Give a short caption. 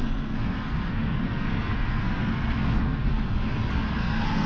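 MINI Cooper driving on the road, heard from inside the cabin: a steady low rumble of engine and tyres.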